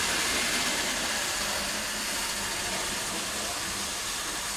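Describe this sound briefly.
OO gauge model train, a model of Stephenson's Rocket with three carriages, running around the layout: a steady whirring rattle of its small electric motor and metal wheels on the track.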